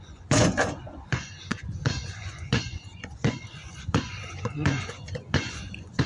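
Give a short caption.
Basketball dribbled on concrete.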